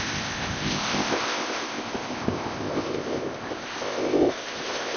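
Small waves splashing and washing at the water's edge, with wind buffeting the microphone; a louder wash comes about four and a half seconds in.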